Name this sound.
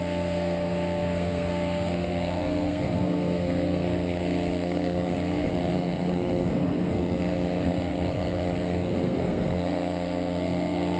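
microlight engine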